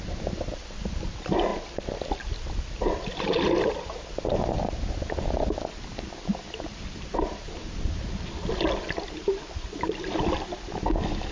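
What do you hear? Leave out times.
Muffled underwater sound from a camera held below the surface.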